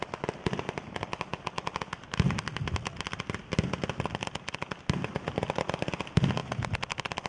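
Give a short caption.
Batteria alla sanseverese.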